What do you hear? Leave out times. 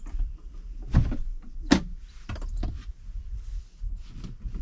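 A small plastic cooler box and storage boxes being handled: a series of knocks, thuds and scrapes as the cooler is lifted off a box and set down on the camper floor.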